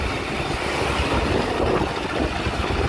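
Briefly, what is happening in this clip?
Small crawler bulldozer's diesel engine running steadily as the dozer pushes soil.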